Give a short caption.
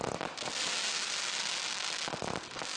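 A 135-shot F2 compound firework cake firing.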